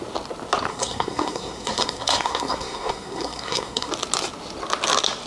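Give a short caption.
Close-miked biting and chewing of lobster meat, with many scattered sharp clicks and crunches.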